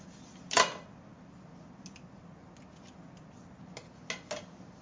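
Sharp plastic clicks of dry-erase markers handled at a whiteboard easel's marker tray: one loud clack a little under a second in, a few light taps, then two quick clicks near the end.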